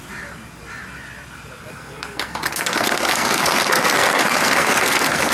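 Crowd applauding, the clapping starting about two seconds in and quickly building to a steady round of applause.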